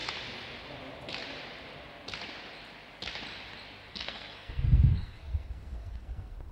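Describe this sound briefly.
Leather pelota struck by bare hands and cracking off the walls of an empty frontón.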